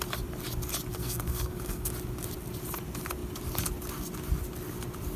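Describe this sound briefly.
Paintbrush dabbing and stroking Mod Podge glue onto a paper journal page: faint, scattered scratchy ticks and taps of bristles and brush against the paper, over a steady low hum.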